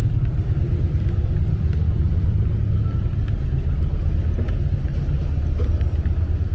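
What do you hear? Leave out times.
City street ambience: a steady low rumble of traffic, with indistinct chatter of passing pedestrians.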